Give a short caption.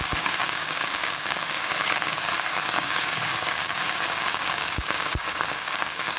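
Hot oil sizzling and crackling steadily in a kadhai under a heap of fresh raaz rani saag greens just added over fried onion, garlic and ginger.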